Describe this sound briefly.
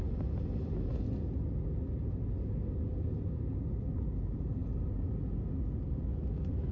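Jet airliner's engines heard from inside the cabin during takeoff and climb-out: a loud, steady, deep rumble.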